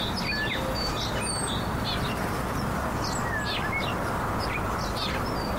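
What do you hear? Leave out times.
Small birds chirping over a steady background hiss, with many short high chirps through the whole stretch.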